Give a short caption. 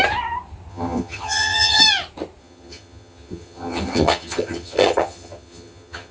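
Oriental kittens play-fighting.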